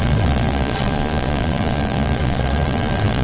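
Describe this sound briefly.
Engine and road noise of a long-distance coach, heard from inside the cabin while it drives, steady throughout.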